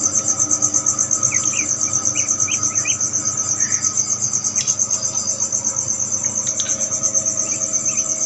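A cricket chirping steadily, a high pulsing trill at about six pulses a second, over a faint steady hum. About one and a half seconds in, a few faint short peeps come from the hatchlings.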